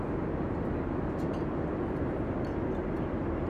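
Steady cabin noise of a Boeing 747-8 airliner in flight: an even, low rush of air and engine drone. A few faint light clicks sound over it.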